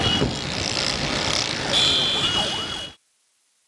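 City street traffic noise with a faint wavering, siren-like tone among it, cutting off suddenly about three seconds in.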